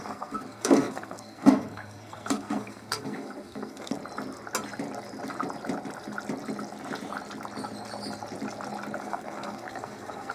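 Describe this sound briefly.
Mutton curry simmering in an aluminium pot.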